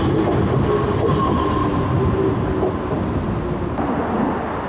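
Kobe Municipal Subway train running away along the track, its wheels rumbling and clicking over the rails with a faint squeal, slowly fading. About four seconds in the sound cuts to quieter background.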